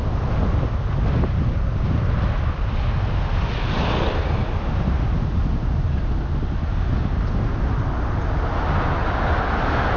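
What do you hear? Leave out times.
Wind rumbling over a bicycle-mounted camera's microphone while riding in road traffic, with the noise of cars' engines and tyres swelling and fading as vehicles pass.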